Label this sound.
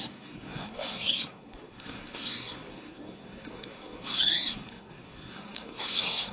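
animal call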